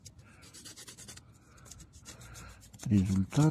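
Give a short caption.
A wooden stick scraping at carbon deposits in an engine cylinder head, an irregular run of scratchy strokes.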